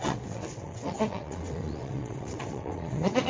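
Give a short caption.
Goat bleating.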